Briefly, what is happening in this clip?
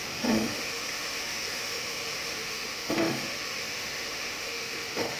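Potato pieces frying in tomato masala in an aluminium pressure cooker pot, with a steady sizzle. A wooden spatula stirs them, knocking or scraping against the pot a few times.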